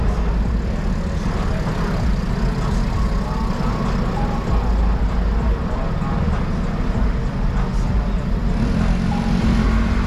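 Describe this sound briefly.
Steady road and traffic noise of a car driving along a city street: engine and tyre rumble.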